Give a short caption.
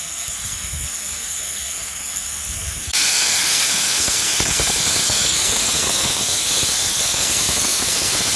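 Steam locomotive letting off steam.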